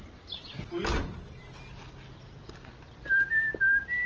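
A single sharp knock about a second in, then from about three seconds in a person whistling a tune, the notes stepping up and down.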